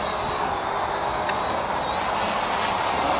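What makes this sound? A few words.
drone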